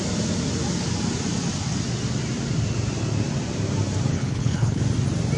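Steady outdoor background noise with a low rumble and indistinct distant voices, with no distinct event standing out.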